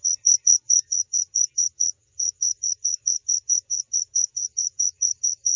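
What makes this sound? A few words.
cricket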